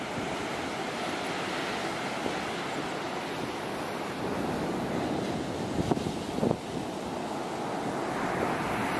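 Storm surf from typhoon-driven waves breaking and washing up a sandy beach: a steady, heavy rushing sound, with two brief louder bumps about six seconds in.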